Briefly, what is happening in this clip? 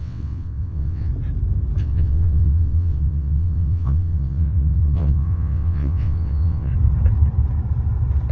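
Steady low rumble of a car heard from inside the back seat.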